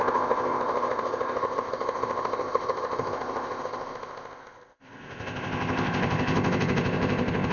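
Rhombic-drive Stirling engine running at about 790 rpm, a fast, even mechanical clatter that runs rough. The sound fades out briefly and comes back about five seconds in.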